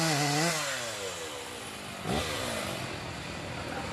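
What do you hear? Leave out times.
Two-stroke chainsaw cutting into the trunk of a teak tree, its engine held at a steady high pitch under load. The revs dip and rise again several times.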